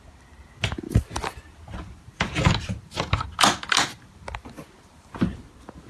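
Metal barrel-bolt latches on a wooden hatch being worked and unlatched by hand: a string of clicks and knocks, the loudest two sharp clacks close together about three and a half seconds in.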